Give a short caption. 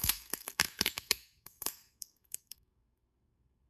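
Walnut shells being cracked in a metal hand nutcracker. There are repeated clusters of sharp cracks and crunching as each shell gives way.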